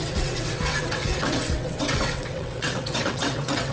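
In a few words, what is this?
frying food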